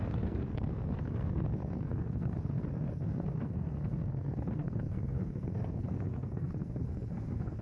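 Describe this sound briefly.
Boat motor running steadily while under way, with wind noise on the microphone.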